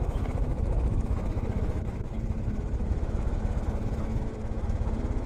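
Royal Enfield Desert Storm's single-cylinder engine and exhaust running steadily under way, a rapid, even low thumping.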